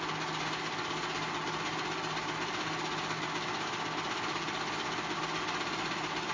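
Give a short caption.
Serger (overlock machine) running steadily at full speed, stitching two knit fabric pieces together along their raw edges.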